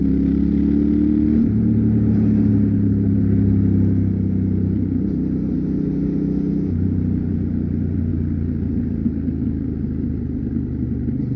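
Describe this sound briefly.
Yamaha Ténéré 700's 689 cc parallel-twin engine under way.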